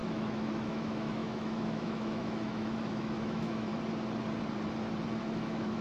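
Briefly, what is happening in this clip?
TIG welding arc on a stainless steel pipe joint.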